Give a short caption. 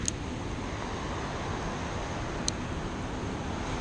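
Steady low rumbling noise of wind buffeting the microphone, with three short clicks.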